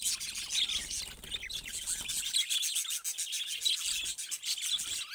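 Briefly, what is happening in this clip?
A flock of budgerigars chattering and chirping without a break, many birds calling over one another.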